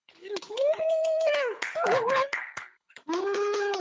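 A few people cheering with long, high whoops while hands clap in a small scattered applause, with a laugh about two and a half seconds in.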